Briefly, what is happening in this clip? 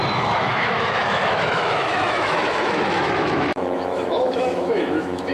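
Swept-wing jet fighter in afterburner running loud as it makes low passes.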